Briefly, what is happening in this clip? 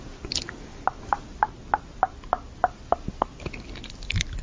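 Tongue clicking.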